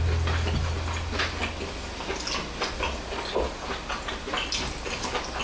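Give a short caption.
Scattered light clicks and taps of wooden chopsticks picking sausage and vegetables out of a small cast-iron dish, mixed with soft eating sounds. The clicks come irregularly.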